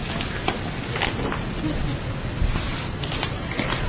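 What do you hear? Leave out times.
About a dozen short, sharp clicks and taps at irregular intervals over a faint background hiss.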